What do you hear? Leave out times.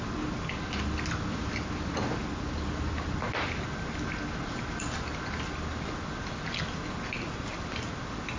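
A person chewing a mouthful of syrupy blueberry waffles, with scattered small clicks and taps from a fork on a paper plate.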